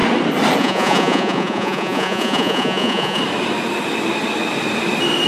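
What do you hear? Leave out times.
An R160 New York City subway train, running as an E, pulls into the station and brakes.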